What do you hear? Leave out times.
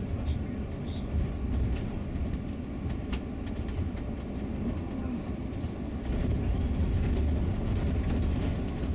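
Inside a tour bus cabin, a steady low engine and road rumble as the coach drives along, with scattered light rattles and clicks. Voices talking indistinctly can be heard underneath.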